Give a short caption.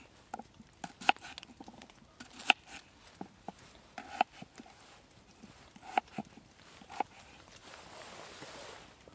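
Knife cutting through raw red-skinned potatoes and knocking down onto a wooden log-slice board.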